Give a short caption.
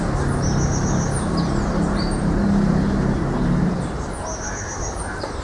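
Outdoor ambience of wind and birds.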